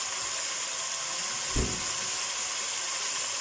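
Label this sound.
frying food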